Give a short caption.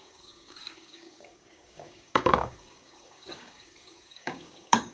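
Cleaver chopping cooked beef on a thick wooden chopping block.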